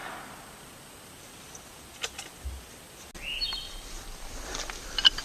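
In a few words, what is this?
rifle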